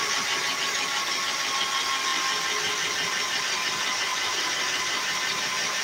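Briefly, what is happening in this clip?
Bosch cordless drill spinning a circular-saw armature while a file scrapes its copper commutator.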